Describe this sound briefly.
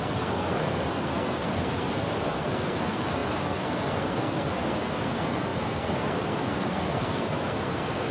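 Low waterfall pouring over a bedrock step into a pool: a steady, even rush of falling water, fullest in the low and middle range, with no breaks or changes.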